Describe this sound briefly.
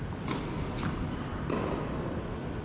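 Tennis ball impacts: five sharp pops of ball on racket and court.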